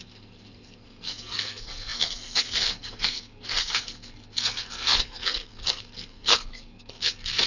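Rustling and crinkling of plastic packaging and clothing being handled, in short irregular bursts that begin about a second in.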